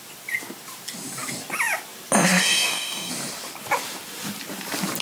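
Cavalier King Charles Spaniel puppies whimpering in short, wavering high squeaks, about half a second in, near two seconds and again at the end. A burst of rustling comes just after two seconds in.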